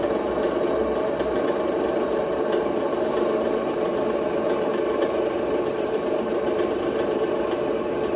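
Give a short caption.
Metal Master M32D floor-standing drill press running under load as an 8 mm twist drill bores into a 10 mm thick metal plate clamped in its vise.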